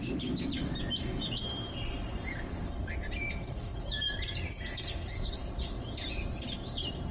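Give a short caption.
Birds chirping and calling over a low, steady background rumble.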